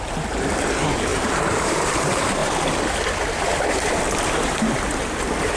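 Sea waves washing and surging against the rocks of a stone jetty, swelling and easing, with one short click near the start.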